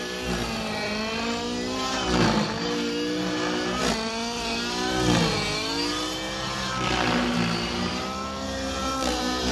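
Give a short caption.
Radio-controlled nitro model helicopter flying aerobatics: its engine and rotors run continuously, the pitch rising and falling again and again as it swoops and turns.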